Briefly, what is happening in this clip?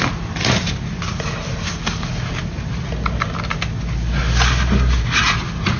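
Paper and craft tools being handled: scattered light clicks, taps and rustles of cardstock.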